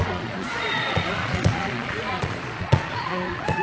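Busy volleyball hall: many overlapping voices calling and chattering, with frequent sharp smacks of volleyballs being hit and bouncing on the courts, the loudest about three seconds in.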